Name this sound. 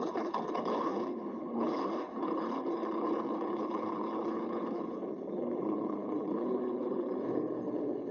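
engine sound simulator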